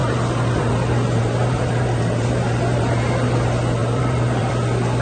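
Steady low machine hum with an even rushing noise over it, from the running equipment of a pizza shop's kitchen.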